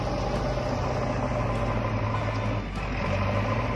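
Toy excavator driving over gravel: a steady engine-like hum with the crunch of its plastic wheels on the stones.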